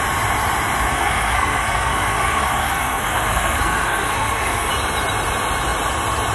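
Electric heat gun running steadily, its fan blowing a constant rushing hiss with a faint steady hum, as it is played over a plastic kayak hull to heat the sun-faded surface.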